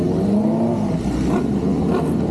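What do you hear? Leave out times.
Superbike engines running on the road, their pitch repeatedly rising and falling with the throttle.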